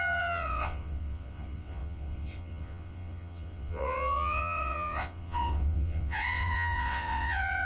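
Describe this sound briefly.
Kitten meowing repeatedly.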